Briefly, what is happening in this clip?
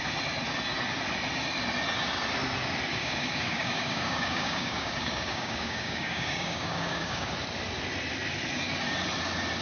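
Express passenger train hauled by a WAP-7 electric locomotive passing at speed.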